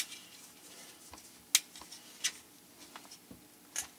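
Light handling of a chainsaw's plastic housing and fuel line during reassembly: a few scattered sharp clicks and taps, about four louder than the rest, over near silence.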